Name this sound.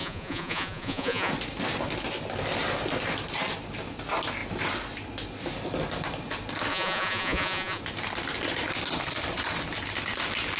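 plastic bag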